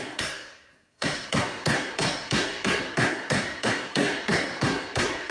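Repeated hammer blows on a microwave oven transformer held in a vise, driving its copper winding out of the steel core. Two strikes come first, then after a pause of about a second a steady run of strikes follows, about three a second, each with a short metallic ring.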